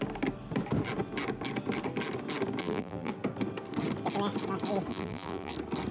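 Irregular metallic clicking, several clicks a second, from a socket tool working a 10 mm bolt out of the wheel-arch lining.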